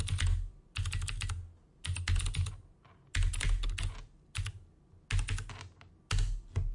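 Computer keyboard typing in about seven short runs of quick keystrokes, roughly one run a second, each with a dull thud from the desk beneath.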